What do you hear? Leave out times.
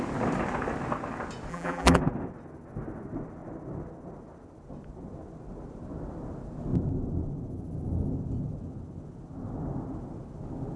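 Thunder rumbling and rolling.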